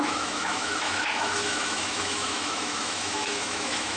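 Sliced onions frying in oil in a pan, a faint steady sizzle, as a ground garlic and chilli spice mix is tipped in from a mixer jar. There is a brief tap about a second in.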